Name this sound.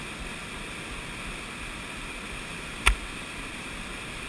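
airsoft rifle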